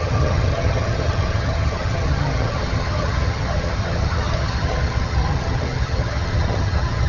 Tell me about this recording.
A cold Saturday morning, drinking coffee, waiting for train.